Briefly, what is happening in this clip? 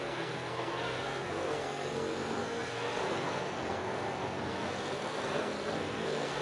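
Several crate-engine V8 dirt late model race cars running laps together on a dirt oval. The engines swell and fade as cars come past, over a continuous drone from the rest of the pack.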